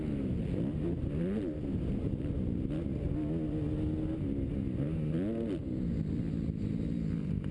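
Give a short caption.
Motocross dirt bike engine revving hard close up, its pitch climbing and falling over and over as the rider accelerates and backs off around the track.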